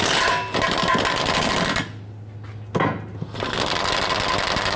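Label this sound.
power wrench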